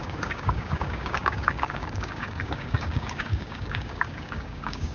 Sound effects > Vehicles
slow moving car wintertyres2
Car with studded tyres moving at idle speed on a paved parking lot. Recorded in an urban setting on a parking lot in near-zero temperature, using the default device microphone of a Samsung Galaxy S20+.
car, asphalt